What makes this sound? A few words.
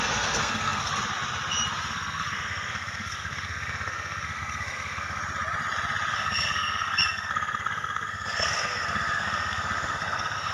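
tractor engine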